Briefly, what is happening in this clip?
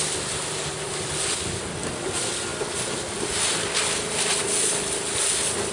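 Wind buffeting the microphone in gusts over the rush of waves and spray on a choppy sea, with a steady engine hum from a motorboat underneath.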